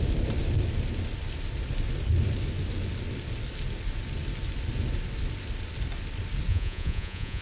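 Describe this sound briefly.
Thunderstorm with rain.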